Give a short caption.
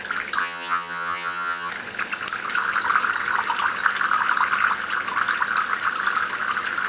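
Water from a homemade Kelvin water dropper running in thin streams and drops into its two collecting cans, a steady splashing hiss full of small patters.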